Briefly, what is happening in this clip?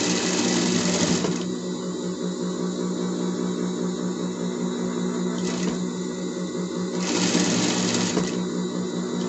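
Industrial straight-stitch sewing machine sewing a folded finishing seam through denim. It runs with a steady hum, in several louder stitching runs.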